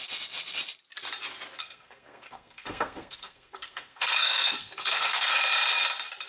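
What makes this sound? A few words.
chain hoist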